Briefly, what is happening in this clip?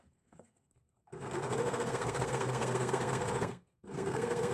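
Overlock machine (serger) running at speed as it overlocks a seam through two layers of fabric.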